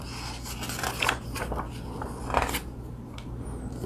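Pages of a picture book being turned by hand: faint paper rustling with a few brief swishes, the clearest about two and a half seconds in.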